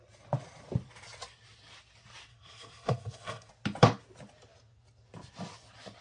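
Plastic three-ring binder handled on a wooden bench: a series of knocks and taps as it is turned over, set down and its cover flipped open, the loudest about three and a half seconds in.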